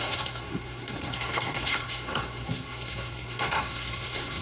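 Sausage frying in a little hot oil in a frying pan, sizzling steadily, with a louder burst right at the start and a few sharper clicks through it.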